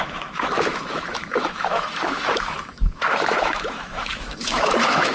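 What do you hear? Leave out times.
Water splashing and sloshing in irregular bursts as a small largemouth bass thrashes at the surface while being reeled in and landed by hand.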